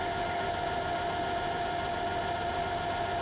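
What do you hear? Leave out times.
Metal lathe running steadily under power with a constant whine, taking a light finishing cut on the piston stock.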